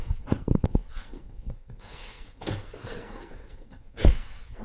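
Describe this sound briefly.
A dog sniffing and snorting in short, breathy bursts as it noses at a small RC helicopter, with scattered knocks and thumps.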